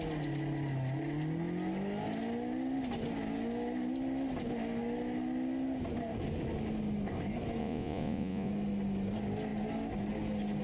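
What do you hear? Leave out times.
Rally car's engine heard from inside the cabin under hard acceleration.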